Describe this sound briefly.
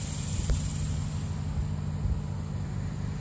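Outdoor ambience: a steady low rumble.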